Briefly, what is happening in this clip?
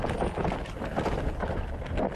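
Mountain bike descending a dirt singletrack at race speed: knobbly tyres running over dirt and roots while the bike clatters and rattles over the bumps.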